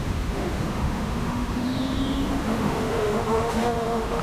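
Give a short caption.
Buckfast honey bees flying in and out of the hive entrance, buzzing, the pitch wavering up and down and swelling as single bees pass close by.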